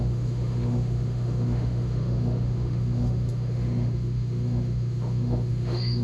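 Steady low hum with a faint throb a little more than once a second, like a running appliance or fan motor in the room; a few faint light clicks near the end.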